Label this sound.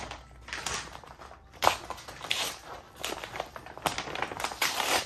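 packaging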